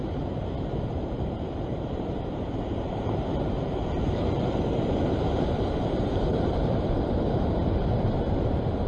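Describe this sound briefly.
Ocean swell breaking and washing over the rock ledge below, a steady churning rush of surf that surges louder and eases off as the sets roll in.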